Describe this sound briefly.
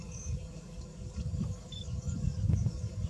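Outdoor ambience in grassland: a steady low rumble.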